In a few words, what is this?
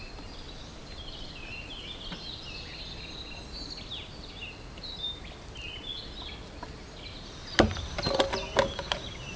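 birdsong, utensils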